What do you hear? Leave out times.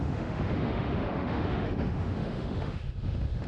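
Wind rushing over the camera's microphone while skiing fast downhill, mixed with skis hissing and scraping over packed, groomed snow. It is a loud, steady rush that eases briefly a few times.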